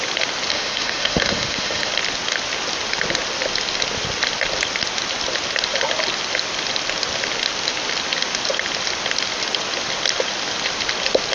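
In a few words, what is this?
snapping shrimp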